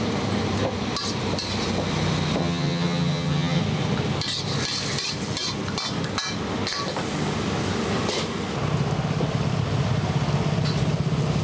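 Metal ladle scraping and clanking against a wok as stir-fried food is scooped and tipped into a takeout box, with a cluster of sharp knocks about four and a half to six and a half seconds in. Under it runs a steady loud hiss of the wok burner and stall.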